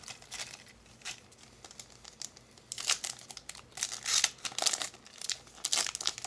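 Foil wrapper of a Yu-Gi-Oh! booster pack crinkling in the hands and being torn open at the top. It is sparse at first and gets louder and busier about two and a half seconds in.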